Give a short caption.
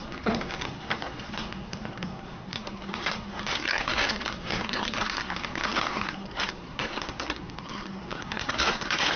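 Clear plastic vacuum-seal bag crinkling in bursts as seasoned beef ribs are handled into it.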